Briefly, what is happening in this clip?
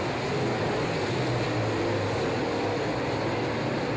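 A pack of dirt late model race cars' V8 engines running hard around the oval, a loud continuous howl that swells and eases as the cars sweep past.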